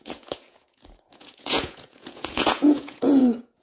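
A package being torn open by hand, its wrapping crinkling, with sharp rips about two and three seconds in.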